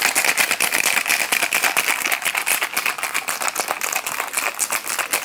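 Ice rattling inside a stainless steel cocktail shaker shaken vigorously by hand: a rapid, even clatter of ice against metal.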